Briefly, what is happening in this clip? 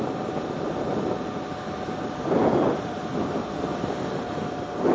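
Motorcycle riding at road speed: wind rush over a steady engine note, with four brief whooshes of oncoming vehicles passing.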